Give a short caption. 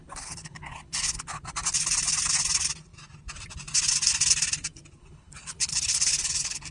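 Felt-tip marker rubbing across paper in repeated colouring strokes, a soft scratchy hiss.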